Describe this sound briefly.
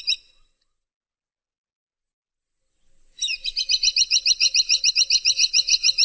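Grey-and-buff woodpecker (caladi tikotok) calling.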